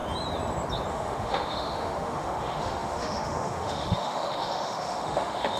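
Steady outdoor background noise with faint, scattered high bird chirps and a few soft knocks.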